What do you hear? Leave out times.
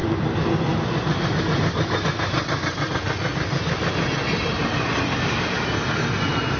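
Freight train cars rolling past, a steady rumble and clatter of wheels on rail.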